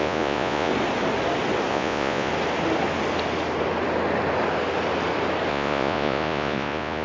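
Steady rush of churning whitewater in a dam's tailwater below the powerhouse.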